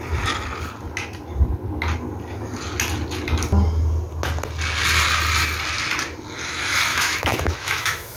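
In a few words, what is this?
RC car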